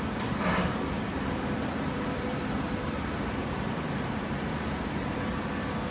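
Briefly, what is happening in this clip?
Steady machinery hum of an automatic horizontal baler running.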